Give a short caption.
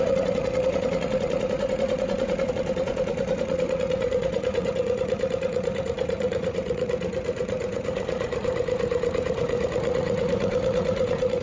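Güldner Lanova GL7 diesel engine of an 80-year-old prototype tractor running steadily at idle after being revived from long standing. It has an even, rapid beat over a steady hum.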